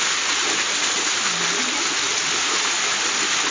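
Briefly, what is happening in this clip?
Small waterfall pouring onto rocks and a pool: a steady rushing hiss of falling water that does not let up.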